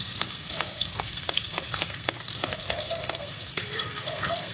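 Chopped garlic sautéing in hot oil, sizzling steadily, with a utensil clicking and scraping against the pan as it is stirred.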